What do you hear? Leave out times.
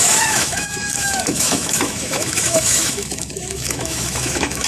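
Sharp metal clicks and knocks of a socket wrench and extension working the screw bolts of an idle air control valve.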